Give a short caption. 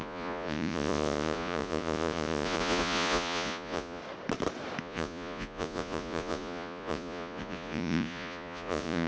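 Fireworks going off in a continuous rapid barrage of bangs, with denser stretches of crackling bursts.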